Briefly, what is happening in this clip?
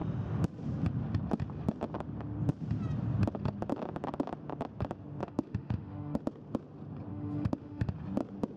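Aerial fireworks display.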